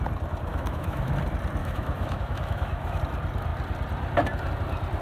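Honda XR motorcycle's single-cylinder four-stroke engine running steadily, with an even low pulsing.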